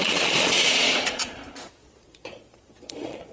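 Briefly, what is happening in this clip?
Charcoal tumbling into a charcoal kettle barbecue to bank the coals on two sides.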